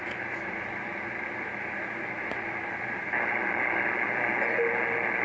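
Icom IC-7410 HF transceiver receiving on 20-metre USB: a steady hiss of band noise with one faint atmospheric tick. About three seconds in, louder power-line noise from an arcing power pole comes up over it, to about S5.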